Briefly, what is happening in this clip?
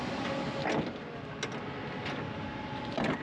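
Power tailgate of a BMW X7 closing: electric motors whirring.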